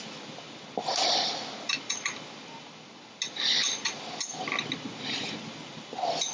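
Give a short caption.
A wrench working on the bolts that hold a Model T brake drum to its drive plate as they are tightened down: irregular metal clinks and short scraping rasps.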